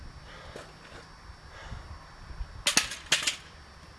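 Metal hardware clattering at a storage-unit door: two quick bursts of sharp clicks and rattles, about three seconds in and again half a second later.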